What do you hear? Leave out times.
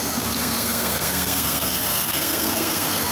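Lima OO-scale diesel parcels railcar in BR maroon running on model railway track, its repaired motor whirring and wheels rolling on the rails.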